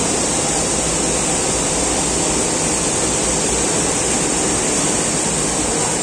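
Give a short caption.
TMS-YW sample yarn warping machine running, its warping drum turning as it winds yarn, with a steady, even rushing noise that does not change.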